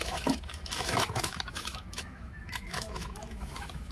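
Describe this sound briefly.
Clear plastic packaging bags crinkling and rustling as toy vehicles are handled and unwrapped, with a few sharp knocks.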